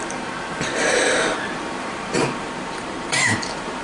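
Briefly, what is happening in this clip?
A woman coughing and spluttering from the burn of swallowed Tabasco sauce.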